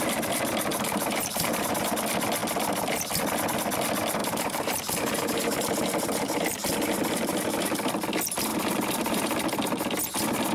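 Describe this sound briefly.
Homemade single-cylinder, air-cooled hit-and-miss engine converted from a Curtis air compressor, running with a fast, steady mechanical clatter.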